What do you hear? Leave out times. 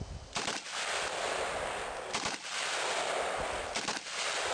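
Saiga 12-gauge shotgun with a 12-inch barrel, converted to full auto, firing about eight loud shots.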